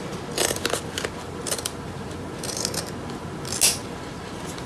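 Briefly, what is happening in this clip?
Scissors snipping in a run of short, separate cuts, trimming around the edges of a stitched in-the-hoop fabric piece.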